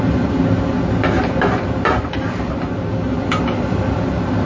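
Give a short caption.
A steady, fan-like mechanical hum.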